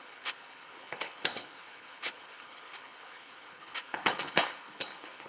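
Light knocks and clicks of metal F-clamps being handled and set down on a workbench. There are two about a second in, a quick cluster around four seconds in, and two more near the end.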